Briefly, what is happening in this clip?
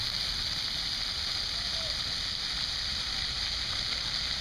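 Splash pad ground jets shooting water up and splashing back onto the wet concrete: a steady hiss.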